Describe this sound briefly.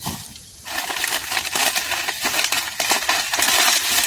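Dry corn husks and leaves rustling with many small cracks as ears of dried corn are pulled off the stalks and husked by hand.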